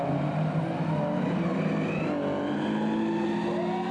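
Engines of a lifted 4x4 mud truck and a pickup truck accelerating hard together in a dirt drag race, revving as they pull away, with the pitch rising more than once.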